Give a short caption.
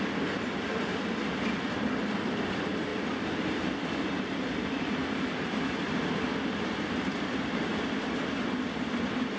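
Loaded coal gondola wagons of a long freight train rolling past steadily on the track, their wheels and bodies making a continuous dense rolling noise.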